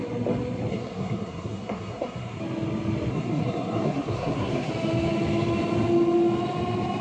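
Electric multiple unit (EMU) local train running past at speed, its wheels clattering on the rails. A steady pitched tone comes in about two and a half seconds in.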